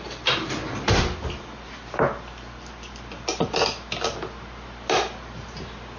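A metal can and a hand-held can opener handled on a table: a heavy knock about half a second in, then a run of sharp clicks and taps as the opener is fitted onto the can's rim. The loudest click comes about four and a half seconds in.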